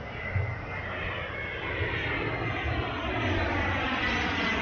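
Twin-engine jet airliner approaching low overhead: a rushing jet engine sound growing steadily louder, with a steady high whine running through it.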